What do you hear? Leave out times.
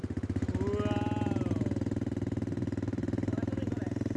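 ATV (quad bike) engine running under throttle as it drives across beach sand, with a steady, rapid pulsing note.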